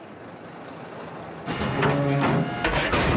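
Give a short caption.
Excavator engine and hydraulics whirring, broken by repeated loud crashes and crunching as the bucket smashes and lifts a bus bench.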